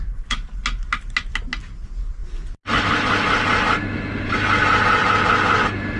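A quick series of about seven sharp knocks, then, after an abrupt break, a motor-driven machine running with a steady hum and two stretches of louder rasping noise.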